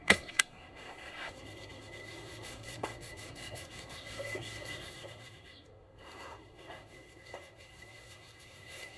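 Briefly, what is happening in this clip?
Hand rubbing and scraping on a metal garden chair frame.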